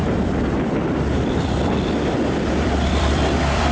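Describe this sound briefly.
Heavy diesel trucks driving past on a highway, one after another, with a steady loud engine rumble and tyre noise.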